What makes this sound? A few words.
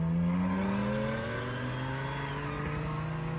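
car engine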